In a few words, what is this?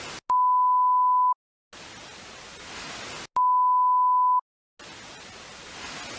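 TV test tone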